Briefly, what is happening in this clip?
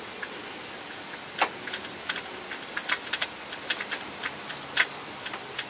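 Felt-tip marker writing on a whiteboard.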